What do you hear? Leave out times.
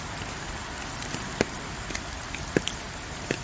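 Steady rain falling, with scattered louder drops striking close by.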